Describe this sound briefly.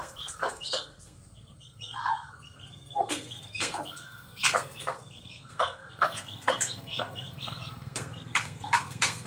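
Backyard chickens clucking as they forage, with high peeping chirps from chicks. Many short, sharp rustles and taps come from pecking and scratching in dry leaf litter.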